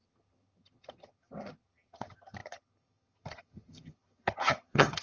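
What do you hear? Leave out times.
Packaging on a sealed box of trading cards being torn open and crinkled by hand.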